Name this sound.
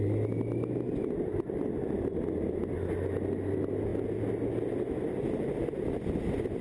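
motorcycle engine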